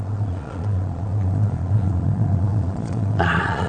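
A steady low engine-like hum runs throughout, with faint light metallic ticks as a semi truck's spindle nut is turned on by hand onto the axle spindle threads. Near the end comes a short vocal sound.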